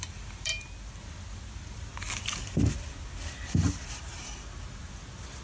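Two dull thumps about a second apart, with light clicks and faint rustling of craft materials being handled.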